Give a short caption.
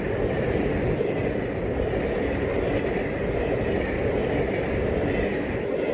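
Egyptian passenger train's coaches passing close at speed: a loud, steady rush of steel wheels on the rails.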